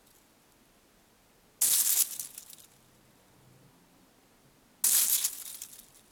Sound effects > Natural elements and explosions
Leaf shot
steping on leaves Recorded with zoom H2n, edited with RX